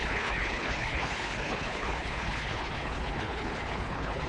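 Steady, even roar of a distant jet airliner's engines on the runway, mixed with highway traffic noise.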